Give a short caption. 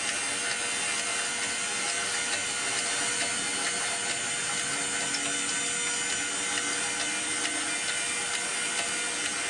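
Reid surface grinder running, its wheel grinding a metal workpiece with a steady hiss over the even whine of the spindle motor as the table traverses back and forth.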